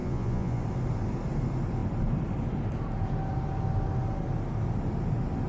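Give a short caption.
Steady cabin noise of a Boeing 777-300ER airliner at cruise: an even low rush that never changes, with a few brief, faint snatches of voices.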